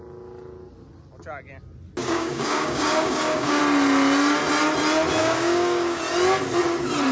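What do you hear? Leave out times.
Supercharged V8 of a 2003 Mustang SVT Cobra revving hard through burnouts, pitch rising and falling. The sound breaks off and restarts several times as separate clips are cut together.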